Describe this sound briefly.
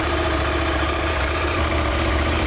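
KTM 890 Adventure's parallel-twin engine.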